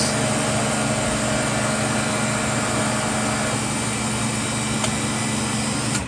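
Pool filter pump running with a steady mechanical hum, a single click about five seconds in, then the pump shutting off and the noise dying away near the end.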